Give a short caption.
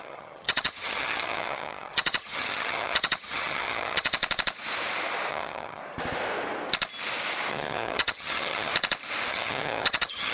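Open-bolt submachine gun firing about eight short full-auto bursts of two to seven rounds each, with the report trailing off between bursts.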